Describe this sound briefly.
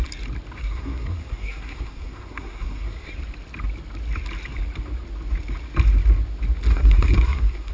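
Sea kayak on open ocean: water sloshing and slapping against the hull, with a low, uneven rumble of wind and water on the camera.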